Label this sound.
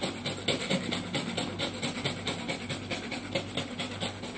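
spice mill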